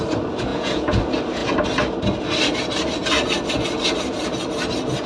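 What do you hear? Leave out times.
Soap sponge scrubbing the metal bars of an oven rack: a steady rasping rub, with a few light knocks.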